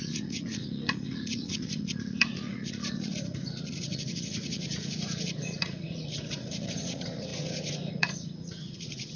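Kubota ER65 oil strainer being scrubbed clean in diesel fuel: quick scratchy strokes in irregular runs, densest about three and a half seconds in.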